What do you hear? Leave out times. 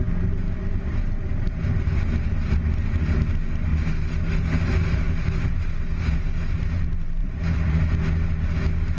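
Car engine running steadily, with road and air noise, picked up by a camera mounted outside on the bonnet.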